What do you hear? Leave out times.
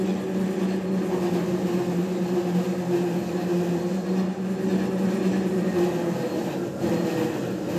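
Kavinstar Jumbo S25 industrial 6 mm strip-cut paper shredder running with a steady motor hum while pieces of cardboard are fed in and cut into strips.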